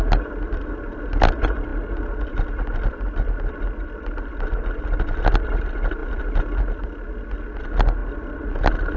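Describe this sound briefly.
Bicycle rolling along a paved path, heard from a camera mounted on the bike.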